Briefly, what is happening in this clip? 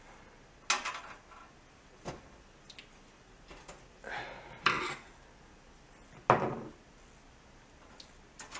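Scattered knocks and clicks of hands handling the metal burner parts of a gas stovetop.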